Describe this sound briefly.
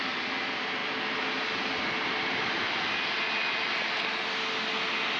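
Embraer E190-E2 airliner's Pratt & Whitney PW1900G geared turbofan engines running at taxi power as the jet taxies past: a steady, loud rush with a thin high whine.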